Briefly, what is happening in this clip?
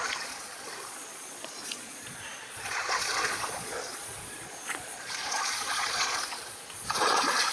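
Water splashing in repeated bursts as a fish strikes a topwater frog lure and thrashes at the surface on the line.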